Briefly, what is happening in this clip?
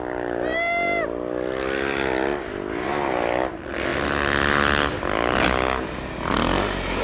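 Snowbike engine revving up and down over and over as the bike rides through snow.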